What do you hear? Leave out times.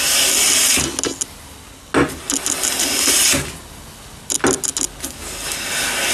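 Restored Stanley Bailey No. 4 hand plane taking shavings along the edge of a pine board.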